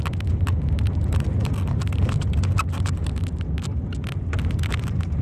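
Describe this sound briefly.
Car driving slowly along a town street, heard from inside the car: a steady low rumble of engine and tyres, with frequent short clicks and knocks.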